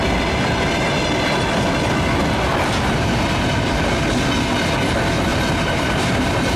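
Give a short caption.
Freight wagons rolling past at speed: a steady loud rumble of steel wheels on the rails, with some clattering over the track. A steady high-pitched whine sits over the top.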